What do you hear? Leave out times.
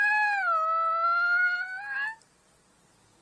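Wolf pup howling.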